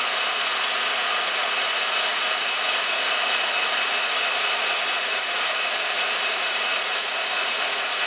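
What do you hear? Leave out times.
Evolution Rage 3 sliding mitre saw cutting through a 10 mm aluminium plate.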